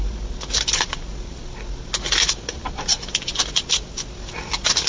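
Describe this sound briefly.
Hands handling foil trading cards and punch-out cardboard tokens: scattered small clicks and taps.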